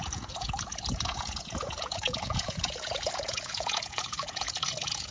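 Water trickling and splashing into a small garden pond from a fountain ornament, in a continuous, irregular patter.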